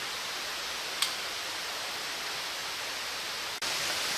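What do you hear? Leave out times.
Steady hiss of outdoor ambience, an even noise with no distinct source.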